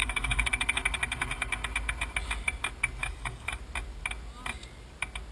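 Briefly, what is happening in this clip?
Mountain bike's rear freehub ticking as the wheel spins down after a crash.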